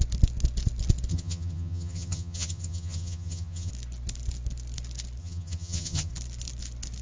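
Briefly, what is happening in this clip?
Small metal-and-bead trinkets jingling and clicking close against a microphone in dense, crisp bursts.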